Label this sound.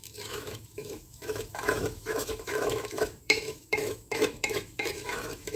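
stirring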